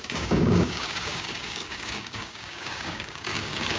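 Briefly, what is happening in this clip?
A clear plastic bag crinkling and rustling as it is pulled up and off a drip coffee maker.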